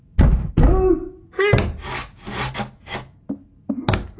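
A cat's paws banging and scratching at a wooden door: a couple of loud knocks, then a run of short rasping scratches, then two more knocks near the end, with a few short meows in between.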